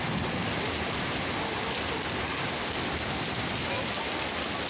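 Heavy rain pouring steadily onto wet pavement, a dense hiss of countless drops with no let-up.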